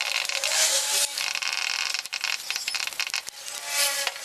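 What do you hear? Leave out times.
Cloth rubbing hard on the glass of a CRT picture tube around the anode cap as it is wiped clean with petrol, giving scraping, clicking handling noise with a few brief squeaks.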